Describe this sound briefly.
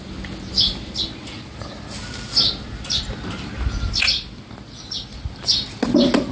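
Short high bird chirps now and then.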